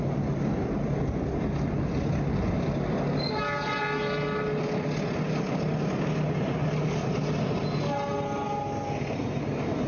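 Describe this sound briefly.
Diesel locomotive hauling a passenger train across a steel truss viaduct.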